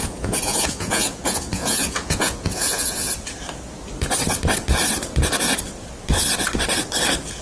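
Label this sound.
pencil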